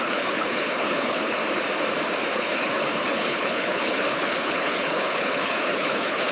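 Steady, even rushing hiss with no distinct sounds standing out from it.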